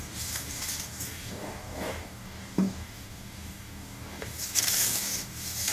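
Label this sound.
tissue paper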